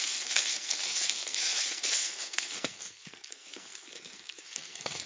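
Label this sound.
footsteps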